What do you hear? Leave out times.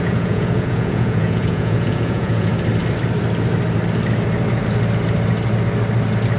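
Tractor engine running steadily, heard from inside the cab as the tractor drives across a field.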